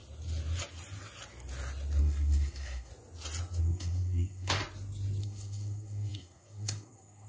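Uneven low rumble of handling noise, with a few sharp clicks, the clearest about four and a half seconds in and another about six and a half seconds in.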